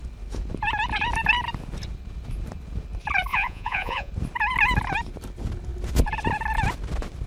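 A bird warbling in the background in four short, high, wavering phrases, with faint clicks and taps of a screwdriver and hands working on a laptop's bottom case.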